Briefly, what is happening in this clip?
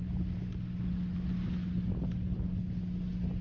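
A boat's engine running with a steady low hum, with wind buffeting the microphone.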